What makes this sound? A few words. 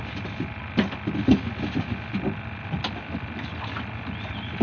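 boat knocks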